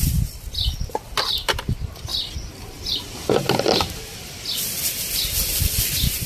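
Plastic being handled: a plastic bag crinkles and a cut-off bottle-top funnel and water jug click, with a brief louder squeak about three to three and a half seconds in as the funnel is pushed into the jug's neck. A bird chirps repeatedly in the background.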